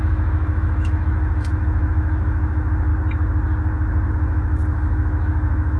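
Car engine idling with a steady low drone and hum, and a few faint clicks.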